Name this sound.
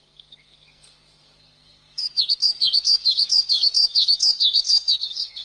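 bird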